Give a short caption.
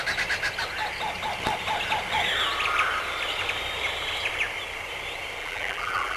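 Forest ambience: several birds calling with short, varied chirps and a few quick trills, over a steady high-pitched hum.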